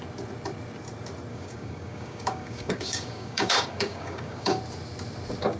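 Phillips screwdriver working stainless steel screws out of a sump pump's float-switch cover: small metal clicks and ticks at an uneven pace, starting about halfway through, the sharpest a little past the middle.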